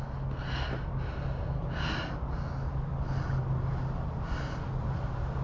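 A man breathing heavily in and out close to the microphone, four breaths about a second and a quarter apart, over a steady low hum.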